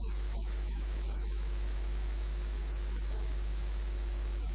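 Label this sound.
mains hum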